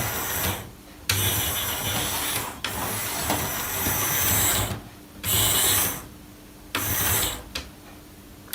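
Hornby OO gauge Smokey Joe 0-4-0 saddle-tank model locomotive running at full power, its small motor and wheels buzzing on the track. The sound cuts out briefly several times and dies away near the end as the loco stalls, the sign of its wheels losing contact on dirty track.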